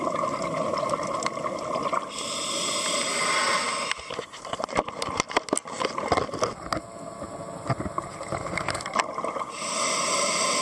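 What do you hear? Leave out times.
Scuba diver breathing through a regulator underwater.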